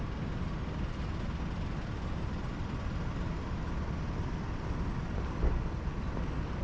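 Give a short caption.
City street ambience: steady road traffic noise from passing cars and buses.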